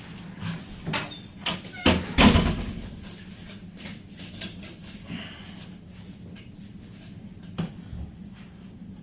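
A room door pulled shut about two seconds in: a sharp latch click, then a heavy thud, the loudest sound here. It follows a few lighter clicks and knocks, and is followed by a steady low room hum with one faint click near the end.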